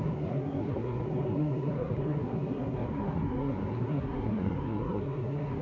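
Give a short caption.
Steady cabin noise of a Boeing 757-200 on approach, heard from a window seat beside the engine: the hum of its Pratt & Whitney PW2037 turbofan blended with airflow noise and a steady low tone.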